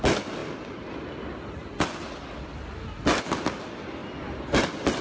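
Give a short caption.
Fireworks exploding.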